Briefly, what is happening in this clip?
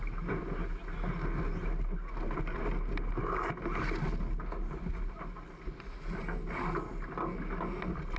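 Wind buffeting the deck-mounted camera and water rushing and splashing along the hull of a Cherub skiff sailing fast downwind. A steady, muffled rush with a deep rumble, broken by a few short knocks and splashes.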